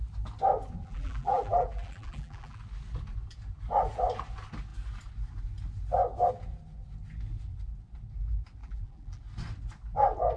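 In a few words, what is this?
dog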